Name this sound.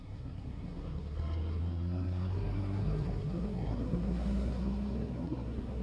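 vehicle engine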